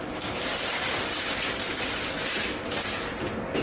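Thin plastic produce bags rustling and crinkling as they are handled, loudest about a second in, with shorter rustles later.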